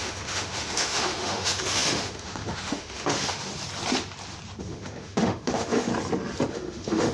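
Handling noise: nylon backpack fabric rustling as a plastic water bottle is moved into its side pocket, and a cardboard box being lifted, in irregular rustles and light knocks that stop shortly before the end.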